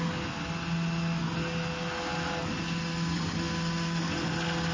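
MINGDA MD-666 large-format 3D printer printing: its stepper motors whine in steady tones that break off and change pitch every second or so as the print head changes moves. A fan whirs steadily underneath.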